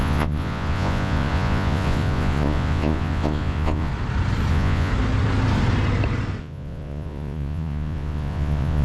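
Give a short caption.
Steady roadside traffic rumble from passing motorbikes and cars, with sharp knocks now and then of a cleaver chopping roast pork on a wooden chopping block.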